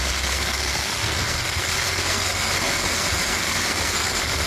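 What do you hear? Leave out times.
Fireworks castle burning: a spinning wheel of fire and showers of sparks giving a loud, steady rushing hiss.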